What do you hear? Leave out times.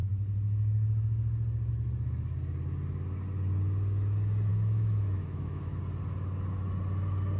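Dodge Ram pickup's 5.9 L gas V8, just fitted with new spark plugs and wires, heard from inside the cab as the truck accelerates. The engine note rises.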